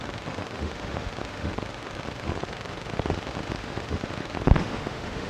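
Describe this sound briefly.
Steady hiss with scattered crackles and clicks from a worn film print's soundtrack.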